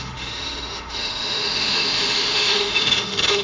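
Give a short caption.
Wood lathe spinning a desert ironwood burl ring blank while a carbide cutter scrapes out its bore, a steady hissing scrape as the inside diameter is widened to fit the ring core.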